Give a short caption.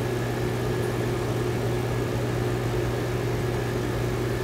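Aquarium pump humming steadily under a soft hiss, running the tank's sponge filters.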